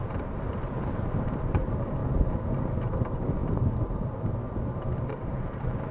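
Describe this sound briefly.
Steady low rumble of wind and road noise picked up by a bike-mounted camera while riding, with cars passing on the adjacent road now and then.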